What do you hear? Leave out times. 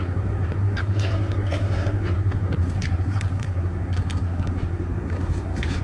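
Close-miked chewing of a mouthful of crunchy salad.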